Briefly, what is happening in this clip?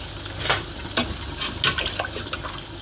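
A spoon stirring meat in a metal pot of broth: liquid sloshing and squelching, with irregular sharp knocks of the spoon against the pot.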